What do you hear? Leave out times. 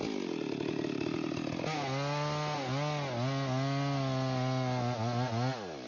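Stihl MS 382 two-stroke chainsaw cutting through a sengon trunk.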